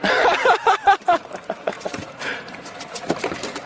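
Two freshly landed blue runners flapping on the boat deck: a quick, uneven run of light slapping knocks. A short excited shout of the angler's comes in the first second.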